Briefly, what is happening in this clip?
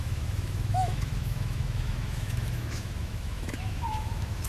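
A steady low rumble with four short, faint animal calls over it, each a brief rising-and-falling or level note.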